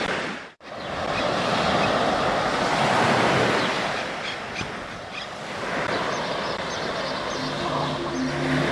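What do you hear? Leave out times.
Small waves washing onto a sand and pebble beach.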